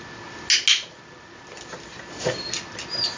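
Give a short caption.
A Chihuahua searching scent vessels: bouts of rapid sniffing and scrabbling, with short high-pitched whimpers and a few sharp knocks.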